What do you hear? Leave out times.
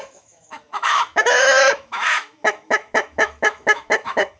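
Bangkok gamecock calling over and over.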